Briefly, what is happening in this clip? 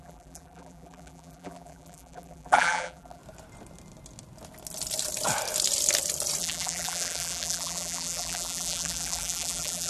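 A boat hull's drain plug is worked loose with a couple of brief sharp sounds.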